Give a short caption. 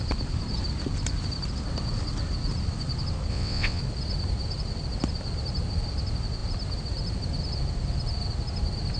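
A steady, high, finely pulsing insect trill goes on throughout.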